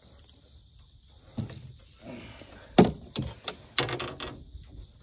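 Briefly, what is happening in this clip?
Scattered knocks and rattles as a crappie is lifted into a canoe on a jig pole and handled for unhooking.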